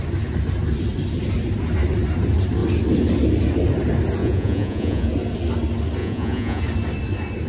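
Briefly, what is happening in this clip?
Train rolling past.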